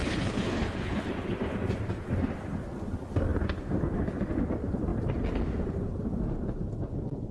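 Thunder: a sudden clap out of silence, then a long rolling rumble that slowly fades, with a few sharp cracks between about one and a half and five and a half seconds in.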